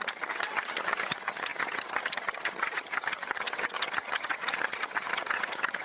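Large crowd applauding steadily, a dense patter of many people clapping.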